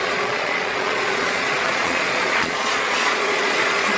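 Henry wash carpet and upholstery cleaner's vacuum motor running steadily with a constant hum, its upholstery hand tool drawn over a sofa cushion in suction mode, now pulling water back up. The sound dips briefly just before the end.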